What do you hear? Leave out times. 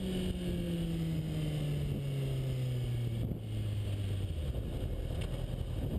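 Kawasaki Ninja ZX-6R inline-four engine, heard from on the motorcycle over steady wind rush.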